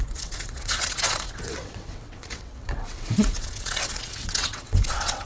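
Foil trading-card pack wrappers being torn open and crinkled by hand, in a run of short, irregular crackling rustles.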